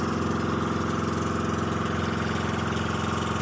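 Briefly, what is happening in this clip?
Engine of a motorized outrigger boat (bangka) running steadily under way, an even drone that holds the same pitch throughout.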